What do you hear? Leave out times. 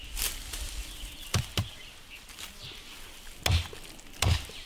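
Heavy chopping blows from a hand tool, each a deep thud with a sharp crack.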